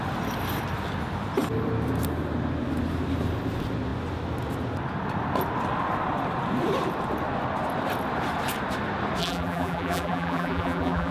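City street ambience: steady traffic noise with a low hum, broken by a few light clicks and knocks.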